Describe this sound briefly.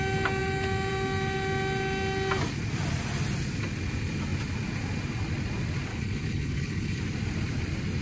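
The burning Chevy Sonic's horn stuck on and sounding one steady unbroken tone.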